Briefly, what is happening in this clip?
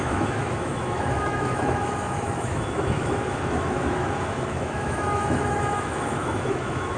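Carousel running: a steady mechanical rumble from the turning platform and its drive, with faint held tones coming and going over it.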